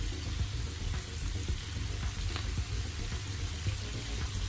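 Pork belly cubes frying in hot oil in a pot with onions and garlic: a steady sizzling hiss with scattered small crackles.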